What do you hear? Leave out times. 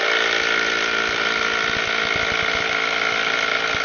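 Earthquake 20V cordless impact wrench hammering as it runs the top lock nut down the threaded shaft of a new front strut held in spring compressors. A short burst and a brief blip come first.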